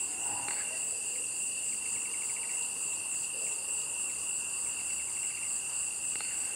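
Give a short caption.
Steady, shrill insect chorus: continuous fast trilling at several high pitches.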